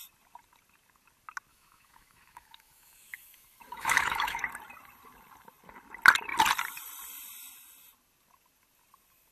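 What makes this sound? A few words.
scuba regulator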